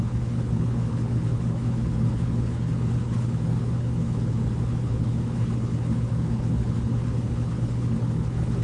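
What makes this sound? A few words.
playing cards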